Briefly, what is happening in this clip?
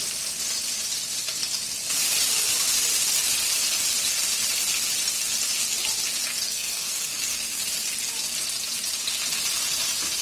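Sliced onions sizzling in hot oil in a metal kadai.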